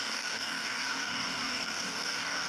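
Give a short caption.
Triumph Speed Triple 955i's fuel-injected inline three-cylinder engine idling steadily through a carbon-fibre slip-on silencer. This is its first run after a split idle air control valve vacuum hose was repaired.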